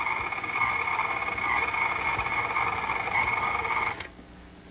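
Electric stand mixer running with its dough hook kneading bread dough, a steady whine, switched off abruptly about three and a half seconds in.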